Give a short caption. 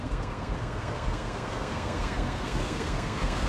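Ocean surf washing onto a beach.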